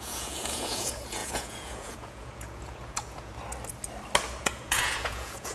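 Chewing and gnawing on a boiled lamb rib, then a run of sharp clinks from chopsticks and dishes on the table in the second half, the loudest a little past the middle.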